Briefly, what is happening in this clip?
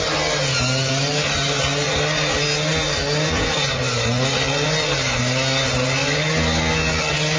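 Cordless angle grinder cutting into a steel pole, sparks flying: a continuous loud motor whine over a harsh grinding hiss, its pitch wandering up and down as the disc bites into the metal.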